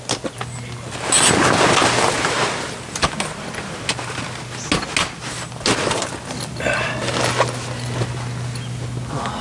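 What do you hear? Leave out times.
Heavy canvas swag being handled and rustled as it is pitched.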